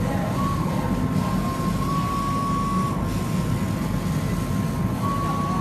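KASU laser cutter running, a steady low machine hum with a thin high whine that swells for about a second at a time, three times, as its gantry and laser head travel over the fabric.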